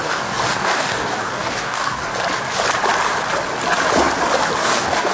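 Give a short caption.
Pool water splashing and churning from a swimmer's arm strokes and kicks: a steady rush of water with frequent small splashes.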